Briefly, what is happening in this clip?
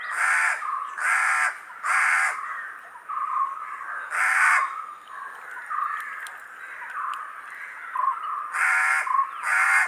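Birds calling.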